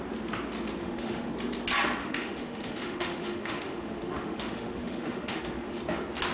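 A dog's claws clicking and paws tapping on stair treads as it climbs, several irregular taps a second, with a louder scuff about one and a half seconds in. A steady low hum runs underneath.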